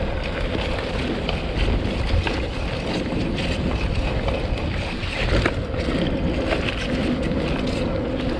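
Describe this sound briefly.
Mountain bike rolling over a rough, potholed dirt track.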